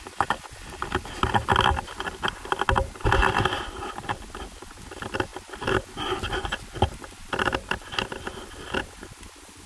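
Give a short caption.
Handling noise on a harness-mounted action camera during a tandem paraglider landing on snow: wind on the microphone with irregular scrapes and knocks as the harness and clothing rub against the camera.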